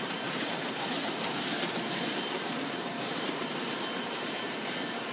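Heidelberg SORMZ two-colour sheetfed offset press running steadily: an even mechanical whir with a faint, high, constant whine.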